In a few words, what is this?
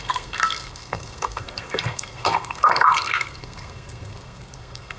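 water pouring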